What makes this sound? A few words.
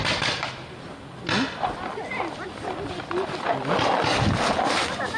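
paintball gun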